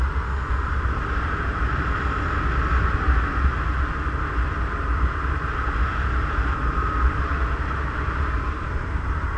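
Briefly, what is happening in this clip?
Wind from a paraglider's flight rushing over the camera microphone.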